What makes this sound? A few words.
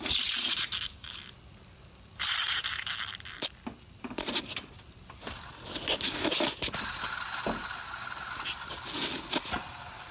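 idler pulley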